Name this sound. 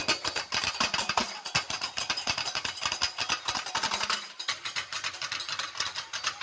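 drums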